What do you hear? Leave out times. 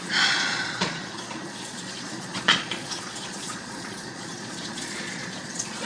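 Kitchen tap running into a sink.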